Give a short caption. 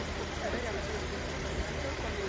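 People talking over a steady low engine hum.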